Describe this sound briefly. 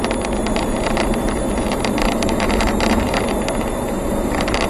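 A car driving slowly along a narrow paved road, heard from inside the cabin: steady engine and tyre noise with scattered small clicks and rattles.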